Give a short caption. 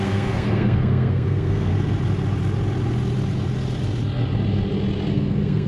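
The 12-horsepower flathead engine of a repowered Craftsman LT1000 lawn tractor running steadily as the tractor drives and mows grass.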